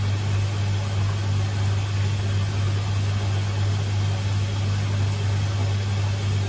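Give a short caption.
Samsung WW90J5456FW front-loading washing machine running mid-cycle with its drum at rest, giving a steady low hum.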